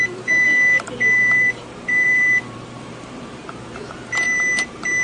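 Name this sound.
printer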